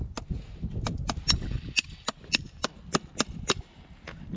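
Farrier's hammer tapping a horseshoe nail through the shoe into the hoof wall: a quick run of sharp metal taps, about four a second, that stops with one last tap near the end.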